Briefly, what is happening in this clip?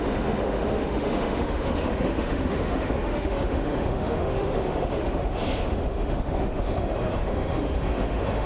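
Freight cars of a long mixed train, autoracks, tank cars and covered hoppers, rolling past close by: a steady rumble and rattle of steel wheels on the rails.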